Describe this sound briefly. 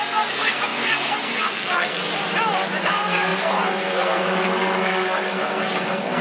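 Several four-cylinder sport compact race cars running in a pack on a dirt oval. Their engines rise and fall in pitch, overlapping, as they rev through the corners and down the straights.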